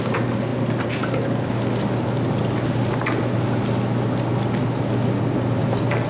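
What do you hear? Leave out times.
Raw pork spare ribs handled with gloved hands on a foil-lined steel tray: soft wet handling noises and a few sharp knocks.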